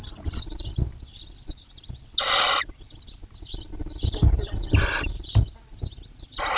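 Barn owl chicks begging for food: three long, rasping hisses about two seconds apart, over a steady run of short high chirps, with soft knocks from scuffling on the nest floor.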